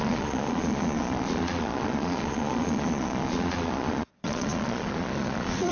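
Steady background hum and hiss with faint slick rubbing of hands massaging a gel-oiled foot and leg. The sound drops out completely for a moment about three quarters of the way through.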